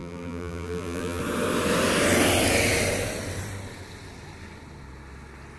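A car driving past on an asphalt road: its tyre and engine noise swells to a peak about halfway through, then fades away.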